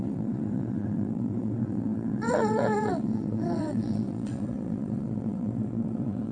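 A baby makes a short vocal sound about two and a half seconds in, its pitch wavering and falling, then a fainter one about a second later, over a steady low hum.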